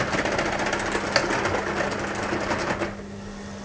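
Model railway boxcars clattering with rapid fine clicks as they are pushed backwards over a set of points, their wheels derailing one car after another. The clatter stops abruptly about three seconds in as the train comes to a halt.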